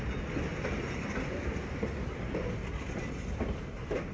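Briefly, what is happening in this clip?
Freight wagons of an arriving train rolling past close by: steady rumbling of steel wheels on rail, broken by many irregular clacks as the wheels cross rail joints.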